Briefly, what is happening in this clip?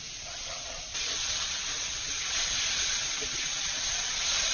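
Spice paste and onions frying in hot oil in an iron kadai.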